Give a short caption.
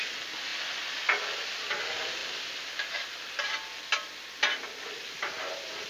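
Diced potatoes and pork cube steaks sizzling in oil on a Blackstone flat-top griddle. A metal spatula scrapes and clicks against the steel cooking surface at irregular moments as it turns the potatoes.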